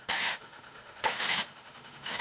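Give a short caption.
A large bamboo water wheel turns in a river with a steady rattling and splashing of water.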